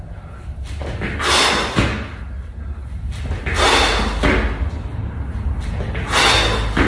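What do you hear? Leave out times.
Heavy breathing of a man doing burpees.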